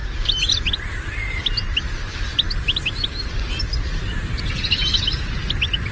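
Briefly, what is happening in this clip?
European goldfinches calling: a few separate short bursts of twittering chirps.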